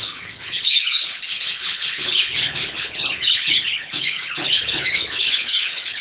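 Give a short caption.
Caged pet birds chirping and twittering continuously, many short high calls overlapping.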